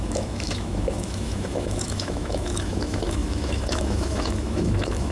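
Close-miked chewing of a mouthful of manty (meat dumplings), with many short mouth clicks scattered through it.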